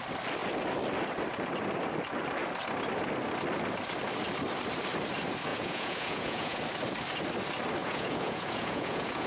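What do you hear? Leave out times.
Wind buffeting the microphone over a wheeled tractor's engine running as it hauls its dump trailer.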